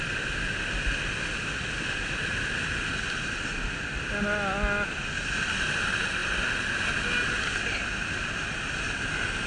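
Waterfall pouring into a rocky plunge pool, a steady rush of falling and churning water heard close up. About four and a half seconds in, a person's voice gives a short call.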